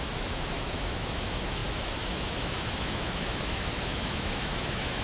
berlin wall of sound-s.e. of the eiskeller. j.dickens160909
Berlin, Germany